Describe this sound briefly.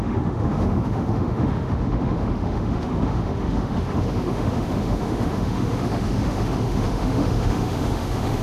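Automatic car wash heard from inside the car's cabin: water and soap spray drumming steadily on the windshield and body, over a steady low rumble.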